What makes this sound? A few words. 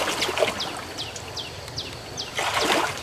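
water splashing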